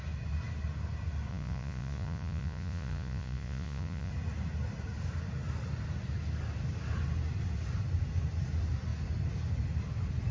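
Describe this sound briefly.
Florida East Coast Railway intermodal freight train rolling past.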